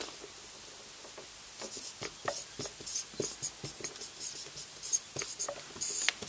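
Dry-erase marker writing on a whiteboard: a series of short, faint pen strokes, coming thicker in the second half.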